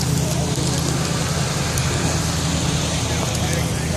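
A car engine idling with a low steady drone, with faint footsteps on pavement.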